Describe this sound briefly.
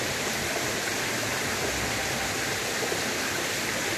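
Mountain valley stream running steadily, an even rush of water.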